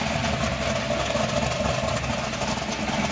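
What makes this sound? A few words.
car engine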